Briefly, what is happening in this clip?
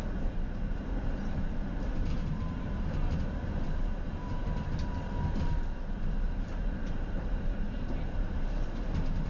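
A coupled pair of ČKD Tatra T6A5 trams running along the track: a steady low rumble of wheels on rails with occasional clicks.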